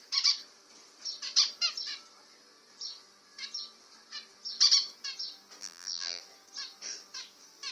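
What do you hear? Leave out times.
Zebra finches calling and singing: a steady stream of short, high-pitched calls and chatter in quick, irregular bursts with brief gaps.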